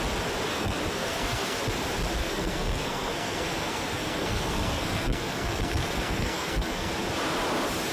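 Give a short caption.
Typhoon-force wind and driving rain.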